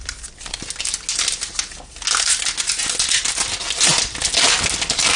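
Foil wrapper of a Pokémon booster pack crinkling in the hands and being torn open, with a few sharp rips in the last couple of seconds.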